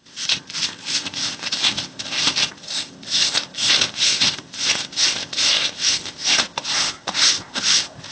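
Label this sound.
gravel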